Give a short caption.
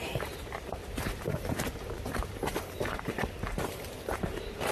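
Footsteps of a person walking down a dirt trail and its timber steps, a steady run of short scuffs and thuds.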